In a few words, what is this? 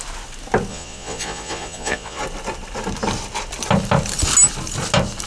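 pizza cutter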